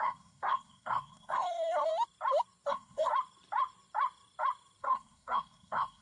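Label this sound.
waterhen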